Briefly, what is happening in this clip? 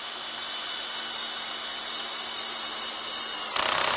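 Old cordless drill-driver driving a long Torx T30 screw into a block of rafter timber: two short trigger starts.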